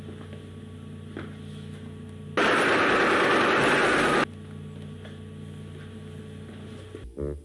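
A steady low electrical-sounding hum. About two seconds in it is broken by a loud blast of static-like noise lasting about two seconds, which cuts off suddenly. A voice starts near the end.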